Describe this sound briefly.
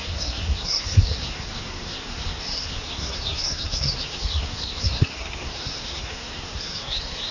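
Birds singing continuously over open farmland.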